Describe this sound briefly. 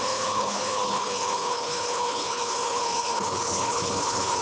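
A 6-inch pneumatic air sander runs with a hissing air exhaust and a high whine that slowly sinks in pitch.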